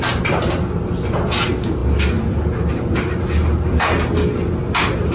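LG front-load washing machine tumbling a load of laundry in its wash cycle: a steady low hum with irregular knocks as the drum turns, the loudest about three and a half seconds in.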